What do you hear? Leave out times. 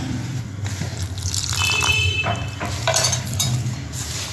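Hand mixing and kneading coarse maize (corn) flour with warm water in a plastic bowl: soft crumbly rustling and squishing.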